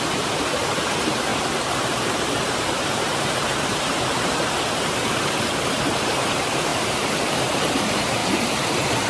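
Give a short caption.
Shallow rocky stream rushing steadily over stones, an even wash of running water.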